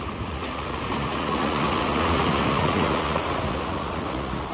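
Sea waves washing against a concrete tetrapod breakwater, swelling into a louder surge about one and a half seconds in and easing off again.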